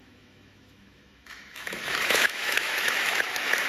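The orchestra's last held chord fades out, and about a second and a half in the concert-hall audience breaks into loud applause.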